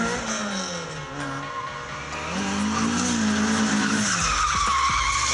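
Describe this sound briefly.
Toyota Corolla AE86 engine revving up and down as the car drifts.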